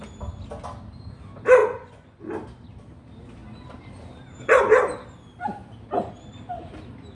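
A dog barking from a kennel: one sharp bark about two seconds in, a longer bark around five seconds, then a few shorter, quieter barks.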